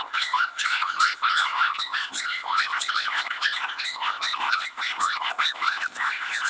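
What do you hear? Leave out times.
A pack of dogs barking and yapping nonstop, many short high-pitched barks overlapping into a continuous din, as they hold a cornered lizard at bay.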